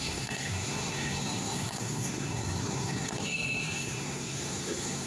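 Steady rushing of a fast-flowing river, with a few light clicks and a brief high whistle about two-thirds of the way through.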